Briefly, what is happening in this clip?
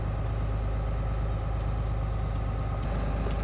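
Fishing boat's engine running steadily, a constant low hum. A few light clicks and knocks from deck gear come through it.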